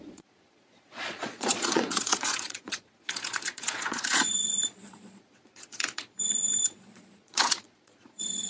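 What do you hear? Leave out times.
Crinkling of a Reflectix foil-bubble insulation cover being handled.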